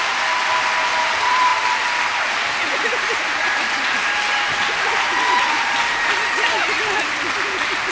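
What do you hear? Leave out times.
A large audience applauding and cheering, with whoops and shouts from many voices over the clapping.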